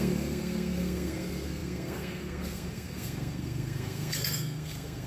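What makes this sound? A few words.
billiard balls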